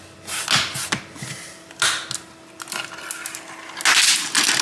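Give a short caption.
Plastic screen bezel of an HP ProBook 450 G8 being pinched onto the lid, its clips snapping into place in a string of irregular sharp clicks.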